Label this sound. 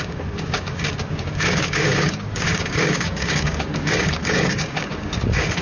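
sewing machine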